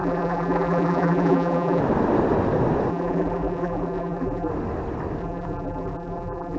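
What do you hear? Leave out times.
Steady hum of a boat engine.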